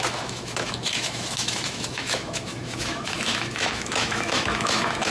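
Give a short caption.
A cardboard box of Sure-Jell pectin being opened by hand and the paper pectin packet inside handled and crinkled: a run of small crackles and rustles.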